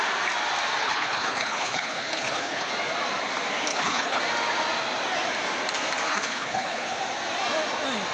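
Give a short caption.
Crowd of spectators shouting and cheering in a large gymnasium during a boxing bout.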